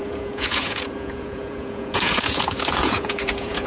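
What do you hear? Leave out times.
Bacon bits and shredded cheese sprinkled by hand onto potato slices in a metal loaf pan: a run of light, uneven clicks and rustles.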